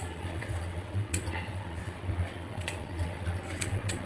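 Irregular small snaps and clicks as fresh coriander stems are trimmed and the leaves picked off, over a low steady hum.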